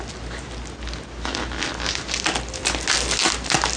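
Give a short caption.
Plastic bubble mailer crinkling and crackling as it is handled, with irregular crackles and a few louder sharp snaps.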